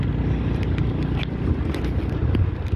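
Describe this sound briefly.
Motorbike engine running while riding, under wind buffeting the microphone, with frequent small clicks and crackles.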